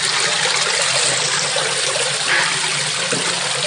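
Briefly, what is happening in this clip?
Water trickling steadily from a small garden cliff-relief waterfall into a fish pond.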